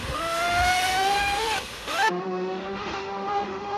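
RC speedboat's motor whining at speed across the water. The pitch rises for a couple of seconds, then dips. It cuts abruptly to a lower, steadier whine that drops away near the end.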